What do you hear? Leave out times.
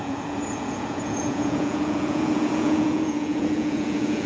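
PKP Intercity EU07 electric locomotive passing close by at speed, its loud running noise carrying a steady low hum that rises slightly in pitch.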